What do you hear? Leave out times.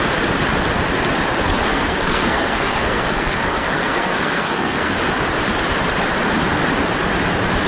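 River rapids rushing and churning right at the microphone, a steady loud rush of whitewater heard from water level.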